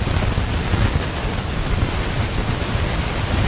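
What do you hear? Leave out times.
Steady rushing noise with an uneven low rumble underneath: wind buffeting an outdoor microphone.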